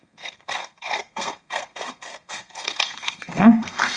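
Scissors cutting through a folded sheet of black paper, a steady run of short snips about three a second. A brief louder sound follows near the end.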